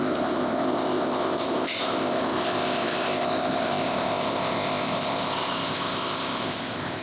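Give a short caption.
NS 2400-class diesel-electric locomotive passing close by, hauling passenger coaches. Its diesel engine runs loud.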